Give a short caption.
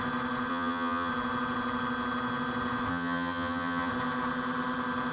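The RC airplane's twin motors and propellers running steadily at a constant throttle, heard from the camera mounted on the plane, a steady hum with a high whine over it.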